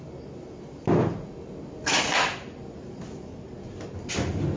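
Kitchen handling noises: a single sharp knock about a second in, then two short clattering sounds about a second later, with a few fainter knocks around them.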